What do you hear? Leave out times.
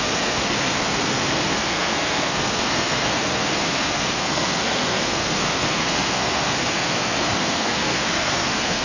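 A waterfall about 70 ft high, and the cascades over boulders below it, rushing steadily: a loud, unbroken rush of falling water.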